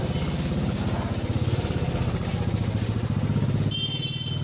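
Motorbike engine running at low speed in a slow crawl, its firing pulses steady and close to the microphone. A brief high-pitched tone sounds about four seconds in.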